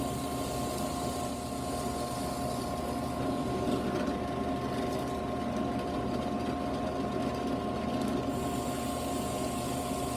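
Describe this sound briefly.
A benchtop power saw running and cutting a small piece of wood.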